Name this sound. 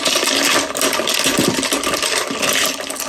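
spoon and ice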